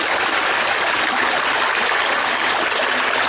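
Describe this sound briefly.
Steady rushing of a small river flowing over its bed, an even hiss with no breaks.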